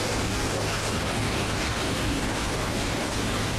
Vinarje, Maribor, Slovenia - corners for one minute
one minute for this corner - Vinarje
24 August 2012